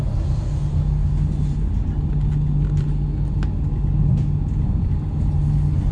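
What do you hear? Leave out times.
Steady low rumble of an Italo AGV high-speed train, heard from inside the passenger cabin while it runs.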